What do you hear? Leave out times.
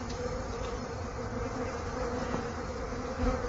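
A newly settled honeybee swarm, clustered on a branch, buzzing in a steady, faint hum, with a low rumble underneath.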